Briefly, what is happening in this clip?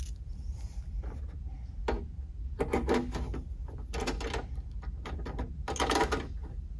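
Clecos being worked into an aluminium rudder's skin with cleco pliers: scattered small metallic clicks and clinks, with the thin aluminium panel being handled.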